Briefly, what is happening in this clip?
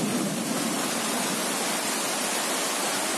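Heavy rain pouring steadily onto waterlogged ground.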